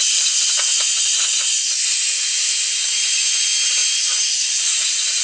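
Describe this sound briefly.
Electric drill spinning a wire wheel against rusty steel pliers, a steady high scrubbing hiss over the motor's whine, which wavers in pitch as the brush is pressed on: the wheel is stripping the rust off.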